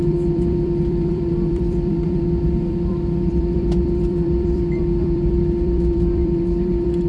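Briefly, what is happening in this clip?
Steady cabin noise of a jet airliner taxiing: a low rumble with a strong, even hum from the engines and air system.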